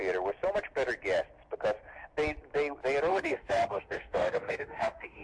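Only speech: a man talking continuously in a radio interview.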